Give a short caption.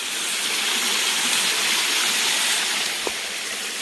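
Small waterfall splashing into a rock pool.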